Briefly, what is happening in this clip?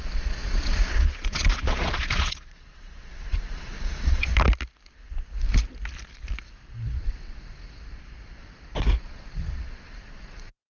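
Whitewater kayak running a multi-tier waterfall: the river's steady rush grows louder as the boat nears the drop.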